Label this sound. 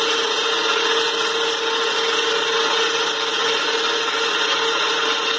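curb machine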